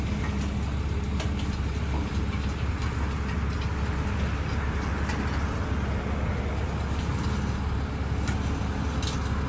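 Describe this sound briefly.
Truck engine idling steadily, a constant low hum with a few faint ticks over it.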